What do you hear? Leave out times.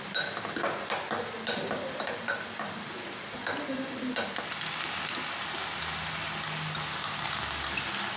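Ground pork and onion frying in a pan: a steady sizzle, with frequent sharp clicks and scrapes as a spoon and a wooden spatula stir the meat.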